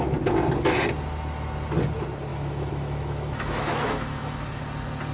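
Off-road 4x4's engine running steadily at low revs, with clattering knocks in the first second and a single sharp thump about two seconds in.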